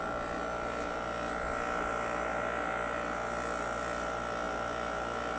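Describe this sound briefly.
Mastercool 69110 refrigerant recovery machine running steadily as its compressor draws refrigerant out of a car's A/C system: a constant hum with an even, rapid throb underneath.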